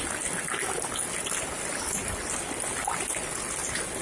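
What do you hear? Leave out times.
Light rain falling on a flooded street, with many scattered drops ticking and pattering over a steady hiss of water.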